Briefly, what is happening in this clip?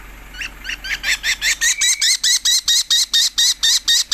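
Kestrels calling: a couple of short single notes.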